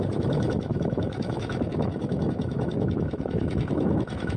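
Kubota M6040SU tractor's diesel engine running hard, steady and unbroken, while the tractor and its loaded trailer are stuck in paddy-field mud.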